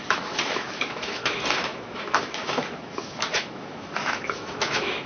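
Thin Bible pages rustling and flicking as they are turned, an uneven run of short crisp rustles that dies down near the end.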